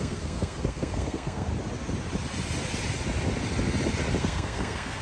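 Wind buffeting the microphone over steady city street traffic noise.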